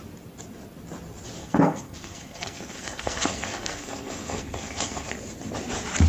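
Scissors snipping through plastic packaging, then thin plastic wrapping rustling and crinkling as it is pulled off a rolled banner. A single sharp knock about one and a half seconds in is the loudest sound, and a low bump comes near the end.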